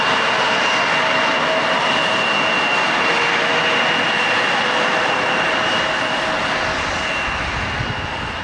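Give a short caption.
A jet airliner's engines, loud with a high-pitched whine over a dense roar.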